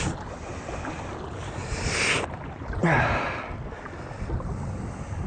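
Wind buffeting the microphone at the shoreline over the lapping of small waves, with a few short rushing bursts, the loudest about three seconds in.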